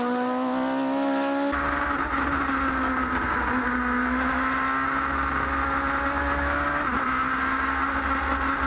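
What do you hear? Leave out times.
Formula 3 single-seater race car at full throttle up a hill-climb course. The engine note climbs and drops again and again as it revs out and changes gear.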